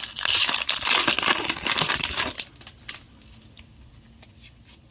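Foil wrapper of a Digimon Card Game booster pack being torn open and crinkled, a burst of crackling tearing that stops after about two and a half seconds.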